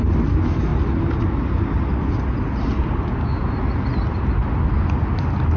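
Wind buffeting the microphone: a steady, uneven low rumble, with a few faint ticks.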